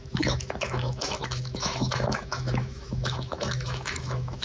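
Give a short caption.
A small dog eating soft food from a ceramic bowl: quiet, irregular wet chewing, biting and lapping, with quick clicks of teeth and tongue against the bowl.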